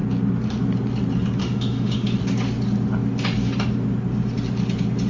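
Scissors snipping through paper in short, irregular cuts, with paper rustling, over a steady low background hum.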